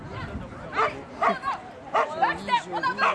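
Australian Shepherd barking excitedly while running an agility course: a quick series of short, sharp barks starting about half a second in, a few each second.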